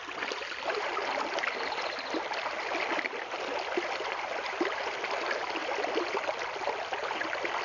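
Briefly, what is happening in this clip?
Shallow stream running and trickling over rocks, steady throughout.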